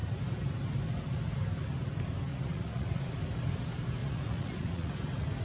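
A steady low rumble with an even hiss over it, unchanging throughout.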